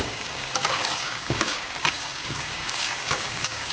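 Chicken breast pieces and sliced onions sizzling in hot oil in a frying pan. A metal spoon knocks and scrapes against the pan several times as they are stirred.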